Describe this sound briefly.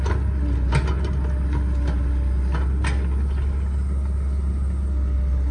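CAT hydraulic excavator's diesel engine running with a steady low rumble as the machine digs and swings mud, with sharp knocks several times from the bucket and arm working.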